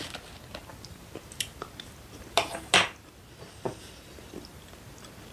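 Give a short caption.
Close chewing and eating sounds, with scattered clicks and knocks from a wooden spoon and dishes on a plastic lunch tray.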